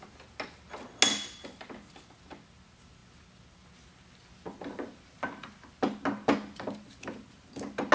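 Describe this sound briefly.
Metal clunks and knocks of a Crown PTH50 pallet jack hydraulic pump unit being handled in a steel bench vise, shifted in the jaws and lifted out.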